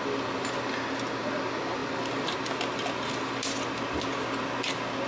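Light clicks and rustling of a laptop's cables and plastic parts being handled, with two sharper clicks near the end, over a steady low hum.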